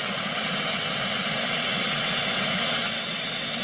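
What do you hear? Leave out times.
Turbomeca Artouste IIIB turboshaft engine of an Aérospatiale SA 315B Lama helicopter running on the ground, a steady turbine whine.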